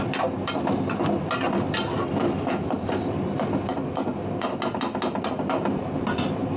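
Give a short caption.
Metal ladle clanking and scraping against an aluminium kadai as a tomato curry is stirred.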